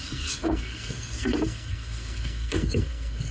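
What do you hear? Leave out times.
Hand-work on a steel bench mount for an angle grinder: scattered metallic clicks, clinks and knocks with scraping and rubbing as the grinder is set into the clamp and the bolts are worked. The grinder is not running.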